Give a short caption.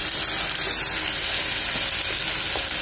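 Balls of thick idli batter dropped into hot oil in a small iron kadai, frying with a steady sizzle.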